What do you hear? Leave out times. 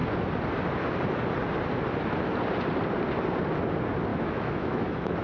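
Concrete cooling tower collapsing after a demolition blast: a continuous loud rumble that slowly eases off.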